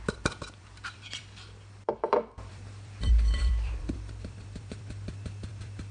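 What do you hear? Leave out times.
Flour being sifted through a stainless-steel mesh sieve into a glass mixing bowl, with light clinks of metal on glass and soft knocks.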